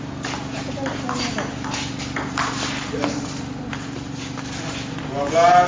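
Table tennis rally: the ping-pong ball clicking sharply off paddles and table in a quick, uneven series of hits. A voice calls out loudly near the end.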